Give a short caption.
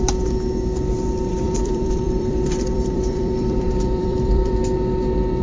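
Jet airliner cabin noise.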